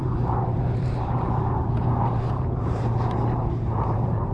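A steady low engine drone, unchanging in pitch throughout.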